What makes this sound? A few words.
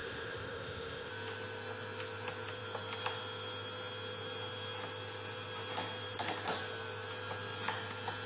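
end mill grinder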